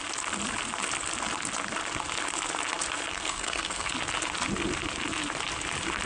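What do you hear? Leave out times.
Bicycle tyres rolling over a gravel path: a steady, dense crackle of grit under the wheels.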